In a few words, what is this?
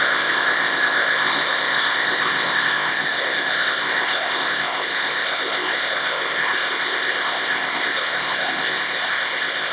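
milling machine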